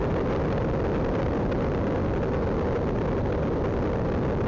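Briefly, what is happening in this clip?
Kolb Mark III ultralight's engine running steadily during the climb-out after takeoff, heard close up from under the wing with wind rush over the microphone.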